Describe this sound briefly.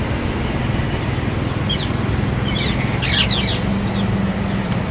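Rose-ringed parakeets giving a few short, harsh screeches.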